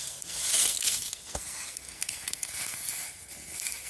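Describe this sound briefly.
Dry sugarcane bagasse rustling and crunching in bursts as it is gathered up by hand and shoved into a furnace, with many sharp snaps and crackles throughout.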